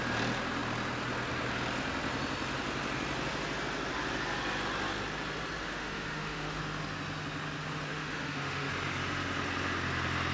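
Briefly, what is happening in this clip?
Farm tractor's diesel engine running steadily as it moves a large square straw bale on its front loader.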